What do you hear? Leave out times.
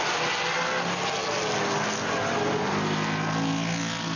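Several super late model stock cars racing at speed, their V8 engines running at high revs. The engine notes overlap and rise and fall in pitch as the cars pass and lift off for the turns.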